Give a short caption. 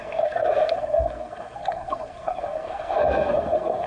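Muffled underwater water sound picked up by a submerged camera while snorkelling.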